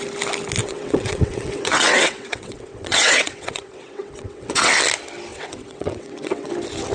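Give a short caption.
Plastic bubble wrap crinkling and rustling as it is wrapped and pressed around an object by hand.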